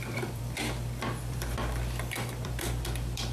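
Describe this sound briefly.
Irregular light clicks and ticks of a wire and a plastic light switch being handled as the red wire is hooked onto a screw terminal, over a steady low hum.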